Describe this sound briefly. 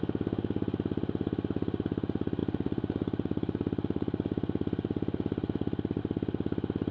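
The engine of a ridable 1/8-scale diesel-style locomotive running steadily while the train travels along the track.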